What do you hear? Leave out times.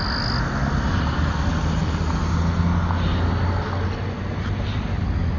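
A car driving past through the intersection on a wet road.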